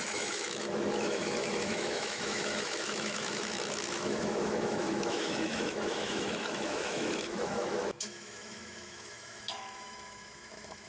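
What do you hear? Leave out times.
A bowl gouge is cutting into a spalted, partly punky oak blank spinning on a wood lathe, peeling off layers to rough it round. This makes a loud, rough, continuous cutting noise over the lathe's running, with a few short breaks.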